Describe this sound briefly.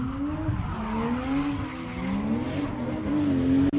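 Drift cars sliding around the pad, engines revving up and down again and again while the tyres screech.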